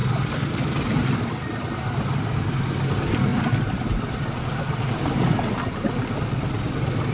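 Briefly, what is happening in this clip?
Steady low hum of twin Suzuki 150 four-stroke outboard motors idling.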